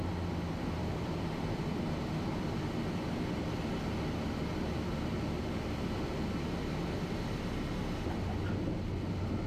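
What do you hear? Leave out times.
Light aircraft's propeller engine running, heard inside the cockpit over a steady rushing noise.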